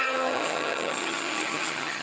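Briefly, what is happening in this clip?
Double-stack container freight train rolling past, a steady loud noise of the cars running on the rails.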